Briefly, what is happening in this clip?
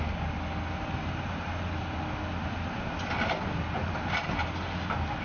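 Diesel engine of a Hyundai 450 hydraulic excavator running with a steady low hum as the bucket presses against a large quarried stone block to push it over. A few short faint knocks come through now and then.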